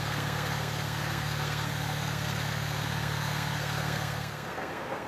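An engine running steadily at idle, a low even hum that drops away about four seconds in.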